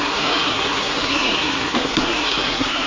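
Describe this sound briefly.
Engine of a 2017 Jeep Cherokee Trailhawk running steadily as the SUV crawls slowly over a muddy trail.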